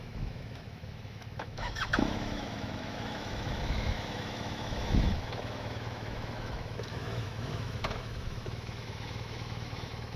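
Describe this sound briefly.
BMW GS boxer-twin adventure motorcycle engines idling.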